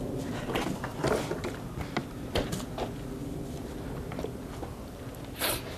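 Leather bullwhip being handled and swung overhead: a few faint clicks and rustles, then a short swish through the air about five and a half seconds in.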